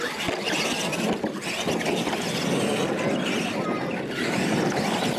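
Radio-controlled monster trucks running on a gravel track and over wooden ramps, a steady mix of small motors and tyres on gravel.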